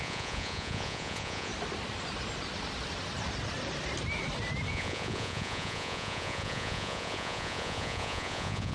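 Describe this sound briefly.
Outdoor ambience of steady rustling, with faint bird chirps here and there.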